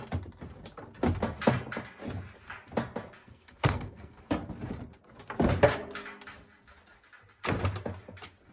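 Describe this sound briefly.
Knocks, clunks and rattles of hands working on a tumble dryer's opened cabinet and parts.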